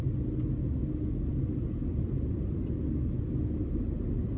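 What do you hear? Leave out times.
Steady low rumble of a small Suzuki car heard from inside the cabin while driving: engine and road noise with no clear rise or fall.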